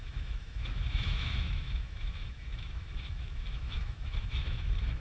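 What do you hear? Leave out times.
Wind buffeting a small camera microphone: a steady, low rumbling noise.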